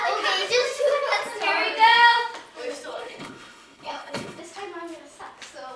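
Girls' voices talking and calling out, loudest in the first two and a half seconds with a high drawn-out call about two seconds in, then quieter scattered chatter.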